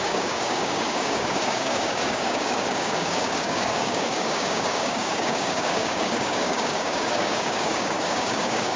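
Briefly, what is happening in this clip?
A mountain stream's riffle rushing steadily over rocks.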